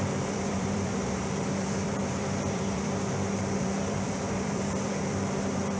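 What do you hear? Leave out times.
Paint spray booth ventilation fans running, a loud steady hum with a strong low drone over a wide rush of moving air.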